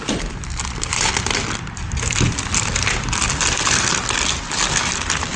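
Clear plastic packaging bags crinkling and rustling as they are handled and pulled open, with a couple of sharp clicks.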